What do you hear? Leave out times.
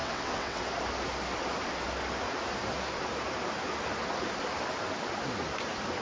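Shallow mountain stream running over rocks, a steady rush of water.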